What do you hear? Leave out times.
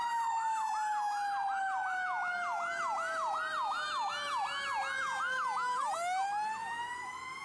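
Fire engine sirens from several responding trucks, one after another. A warbling siren falls steadily in pitch.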